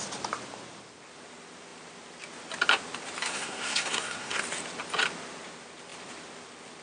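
Scissors snipping folded construction paper, a few faint snips near the start. Then, from about two seconds in, the stiff paper rustles and crackles as it is unfolded and folded again.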